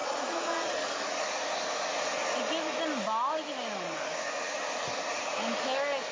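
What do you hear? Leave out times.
Keratin Complex heat therapy hair dryer blowing steadily.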